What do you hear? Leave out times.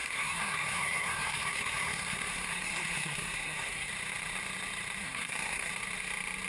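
Onboard sound of a stock clone go-kart's single-cylinder four-stroke engine (a Honda GX200 copy) running hard on a dirt oval.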